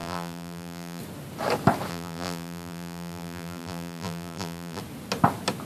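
A few scattered light knocks, then from about four seconds in a run of sharp, evenly spaced ticks, about three a second.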